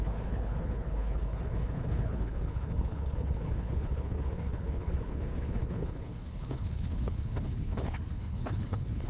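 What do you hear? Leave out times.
Harley-Davidson V-twin motorcycle engine running at road speed under a heavy, steady rumble of riding noise.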